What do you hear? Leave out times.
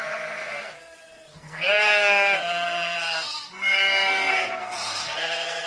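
Donkey braying.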